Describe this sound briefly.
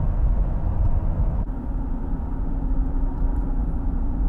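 Steady road and engine rumble heard from inside a moving car's cabin.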